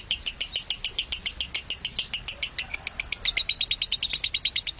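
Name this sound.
lovebird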